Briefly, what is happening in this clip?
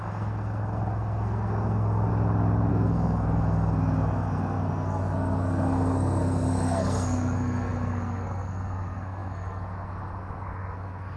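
Horizon Hobby Viper 70 mm electric ducted-fan RC jet flying by.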